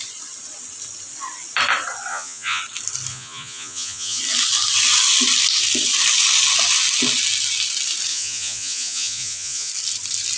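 Boiled butter beans frying in a pan of onion-tomato sauce as a wooden spatula stirs them: a short knock about two seconds in, then a steady sizzle that swells from about four seconds on, with a few soft scrapes of the spatula.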